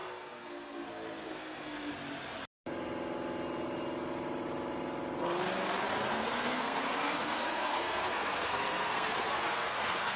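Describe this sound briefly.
2020 Shelby GT500's supercharged 5.2-litre V8 on a chassis dyno, in several edited-together clips. The revs wind down from a pull. After an abrupt cut the engine holds a steady speed.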